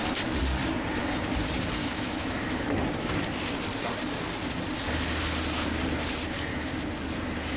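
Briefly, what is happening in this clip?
Steady roar of gas burners under large pots of boiling soup, with frequent light clatter of ladles and containers.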